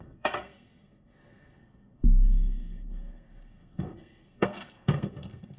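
Film sound-design impacts: a deep boom with a low hum, hitting about two seconds in and fading slowly, with several short sharp cracks around it.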